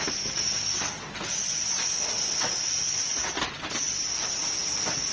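Cellophane overwrapping machine running: a steady high whine that breaks off briefly about every two and a half seconds, over a low hum, with a few light clicks from the mechanism.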